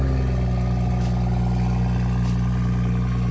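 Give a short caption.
BMW 540i's B58 turbocharged straight-six exhaust just after start-up.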